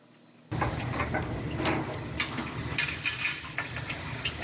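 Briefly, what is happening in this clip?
Collision-repair pulling setup: a Milwaukee cordless impact wrench hammers in short bursts as it tightens a pulling clamp onto the rear body panel, with metal clanks of clamps and chain.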